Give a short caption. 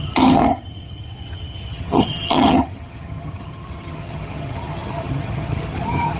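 Roadside outdoor ambience with a steady low traffic rumble and a few short, sharp calls.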